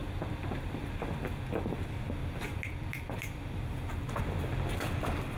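A steady low rumble with scattered faint clicks, and three sharp clicks in quick succession a little past the middle.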